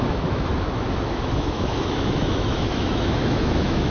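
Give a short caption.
Ocean surf breaking and washing over the rocks, a steady loud rush of water, with wind buffeting the microphone.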